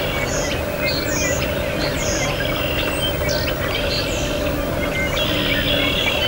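A chorus of wild birds: many short chirps, trills and downward-sweeping whistled calls overlapping one another. Underneath runs a steady low drone, the deep thrumming of prairie chickens booming on their lek.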